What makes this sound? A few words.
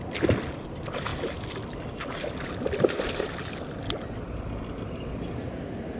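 fish splashing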